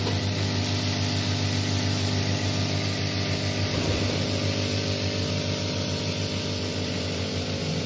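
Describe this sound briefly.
Automatic vertical form-fill-seal packing machine with a weigher running.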